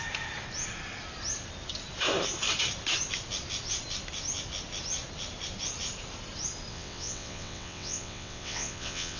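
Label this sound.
bird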